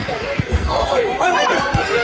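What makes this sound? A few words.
children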